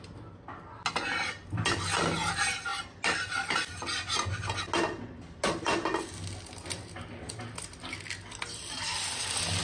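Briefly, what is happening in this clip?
Utensils clicking and knocking against a bowl and pan.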